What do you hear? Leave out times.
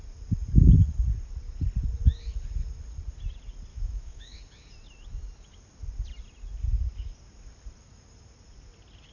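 Steady high-pitched insect trill, like crickets.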